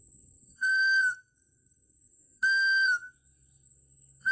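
Hand-made bamboo muntjac (kijang) call, voiced to imitate a fawn, blown three times: loud, steady high-pitched notes about half a second each, dipping slightly at the tail, spaced about two seconds apart.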